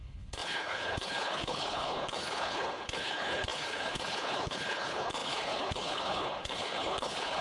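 Canik TP9SFx 9mm pistol fired about fifteen times in steady succession, roughly two shots a second, with steel targets ringing between the shots. The firing stops near the end as the magazine runs empty and the slide locks open.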